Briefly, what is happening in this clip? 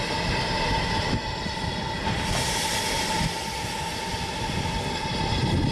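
LMS Ivatt Class 2 2-6-0 steam locomotive running slowly past, a steady high-pitched tone over its running noise.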